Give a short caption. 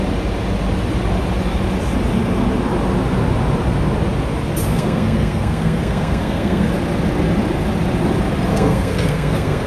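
Scania R tractor unit's diesel engine idling steadily, a continuous low hum.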